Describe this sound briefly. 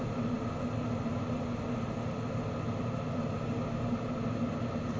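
Lampworking bench torch burning steadily, a constant rushing roar with a low hum underneath as glass is heated in the flame.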